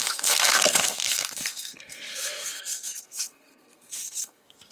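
Hockey card pack wrapper being torn open, crinkling loudly for about a second and a half, then faint rustling as the cards are pulled out and handled.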